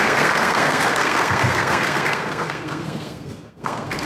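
Applause: dense steady clapping that fades about three seconds in, breaks off for an instant, then starts again at full strength just before the end.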